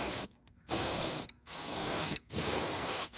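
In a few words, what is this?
airbrush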